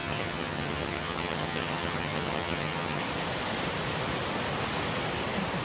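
Small two-step mountain waterfall cascading over rock into a pool: a steady, even rush of falling water.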